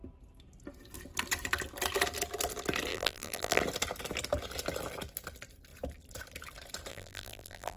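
Thick, hot barbecue sauce being poured from a stainless steel pot into a plastic blender jar: wet splashing and glopping that starts about a second in, is loudest for the next few seconds, then tapers off.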